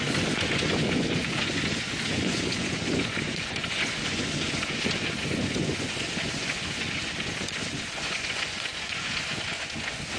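Wind buffeting the microphone of a camera on a moving mountain bike, over a steady crackling rumble of the tyres rolling on a rough dirt path. The low gusts are heaviest in the first half.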